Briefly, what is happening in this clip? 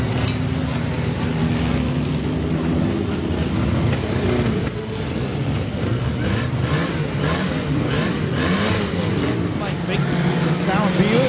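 Banger racing cars' engines running and revving continuously as they race.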